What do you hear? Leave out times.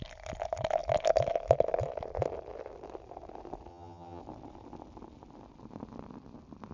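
Beer poured into a glass and fizzing.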